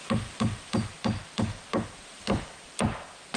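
Hammer driving nails by hand into 2x4 wall-framing lumber: nine sharp blows at an uneven pace of two to three a second.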